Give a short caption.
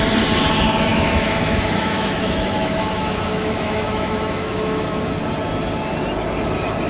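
Quadcopter drone in flight with a water bottle hanging beneath it, its propellers giving a steady multi-pitched whine that fades slowly as it flies off.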